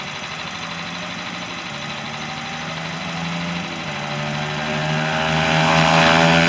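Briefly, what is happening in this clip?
Honda CRF150F dirt bike's single-cylinder four-stroke engine running and accelerating, its pitch and loudness climbing in long pulls, with a riding lawn mower's engine running as well.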